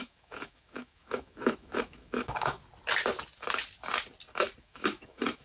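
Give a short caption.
Close-miked chewing of lumps of chalk.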